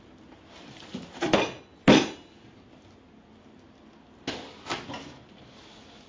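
Large cardboard box being slid off a packed computer case and handled on a table: a scraping thump and then the loudest sharp thump about two seconds in, and two lighter knocks close together a few seconds later.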